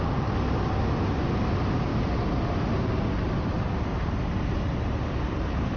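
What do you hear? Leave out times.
KTM 1290 Super Adventure's big V-twin engine running at road speed, mixed with heavy wind noise over the camera microphone.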